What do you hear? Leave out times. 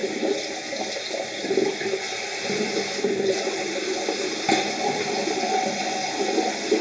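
Water running from a tap into a bathroom sink, with uneven splashing as wet hands wash a face.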